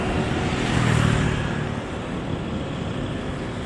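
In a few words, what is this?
engine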